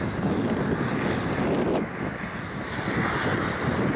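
Boeing 787-8 jet engines running, a steady rushing roar that dips briefly about halfway through, with a thin high whine over the last second or so.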